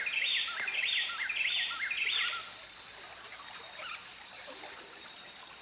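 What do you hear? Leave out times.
Creek water running steadily, over a steady high-pitched hum. Birds call.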